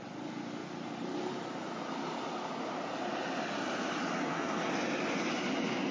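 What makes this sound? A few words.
engine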